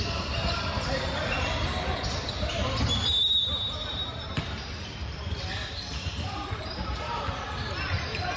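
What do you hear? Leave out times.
Basketball game in a large echoing gym: a ball bouncing on the hardwood floor amid the steady chatter and shouts of players and spectators, with a few short high squeaks.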